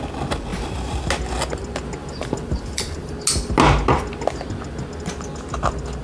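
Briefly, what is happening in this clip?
Small cardboard box being opened by hand.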